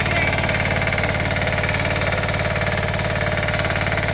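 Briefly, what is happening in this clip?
Kama 9 hp power weeder's single-cylinder diesel engine running steadily under load as its rotary tines till the soil.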